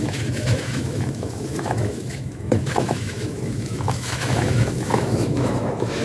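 Dry charcoal chunks and powder crumbled and sifted by hand, a soft gritty crunching and trickling. A few sharper crunches come about two and a half seconds in.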